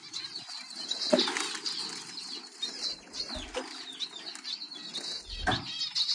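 Aviary birds fluttering their wings, with faint chirps and a few sharp knocks.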